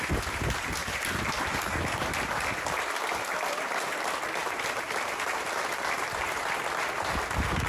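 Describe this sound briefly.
Large audience clapping steadily throughout.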